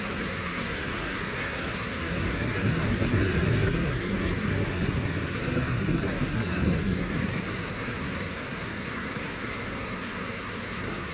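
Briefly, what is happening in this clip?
Heavy rain of a thunder shower falling steadily, a continuous hiss.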